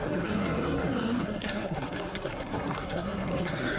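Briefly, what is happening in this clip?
Fatbike riding over a dirt forest trail: steady rolling noise of its fat tyres on the dirt.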